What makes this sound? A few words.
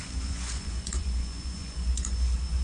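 computer mouse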